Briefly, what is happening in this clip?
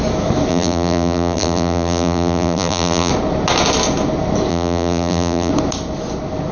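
Plastic Lego bricks clicking as they are pressed together and handled by fingers.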